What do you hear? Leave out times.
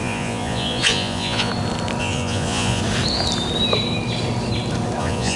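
Small woodland birds chirping and whistling sparsely over a steady hush.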